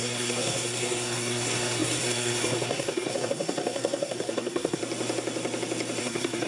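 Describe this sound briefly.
12-inch Craftsman (Atlas-built) metal lathe running steadily with a steady hum, a cutoff tool in a quick-change tool post cutting into the spinning metal workpiece.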